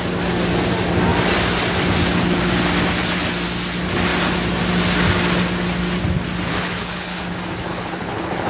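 Boat engine running at a steady hum, with water rushing past the hull and wind buffeting the microphone. The engine hum fades near the end.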